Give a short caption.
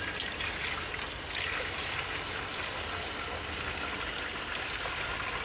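Water from a garden hose running into a portable water tank, a steady trickling pour as the tank fills.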